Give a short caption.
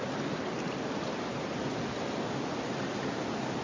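Steady rush of fast-flowing river water below a dam.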